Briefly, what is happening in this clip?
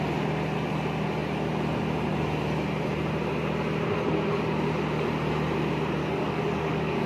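Diesel engine of a Tata Hitachi EX200LC crawler excavator running steadily.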